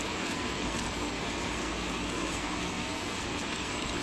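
Steady fan-like hiss, with a few faint soft clicks and squishes as fingers mix rice and curry on a steel thali.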